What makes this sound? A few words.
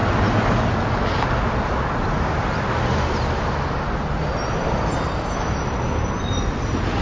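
noise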